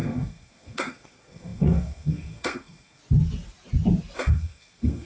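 Computer mouse clicks, about five of them spaced roughly a second apart, with soft low thumps in between.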